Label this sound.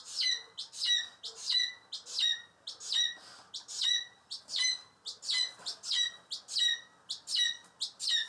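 eagle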